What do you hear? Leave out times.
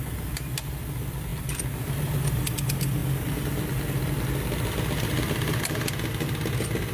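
A motor vehicle engine running steadily with a low rumble.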